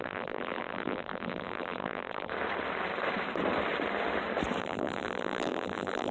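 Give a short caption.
Many fireworks and firecrackers going off at once.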